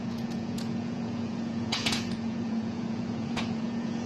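Small metal parts from a handheld laser welding gun's head clicking and clinking as they are taken off and set down, the loudest clink about two seconds in and a lighter one a second and a half later, over a steady low hum.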